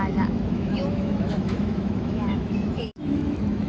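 Outdoor city street ambience: a steady low hum of traffic or an idling vehicle, with faint passing voices. It cuts out abruptly for a split second about three seconds in.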